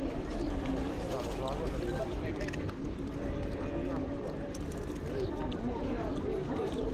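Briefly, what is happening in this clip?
Indistinct voices in the background with the small scrapes and clicks of a knife and fork cutting meat on a wooden serving board.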